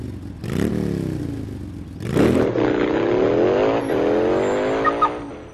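Car engine accelerating away. The pitch climbs through one gear, then a longer second climb begins about two seconds in, and the sound fades out near the end.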